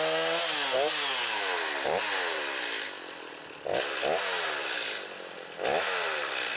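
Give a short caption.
Stihl two-stroke chainsaw bucking a log.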